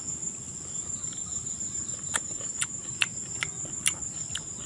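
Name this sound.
insect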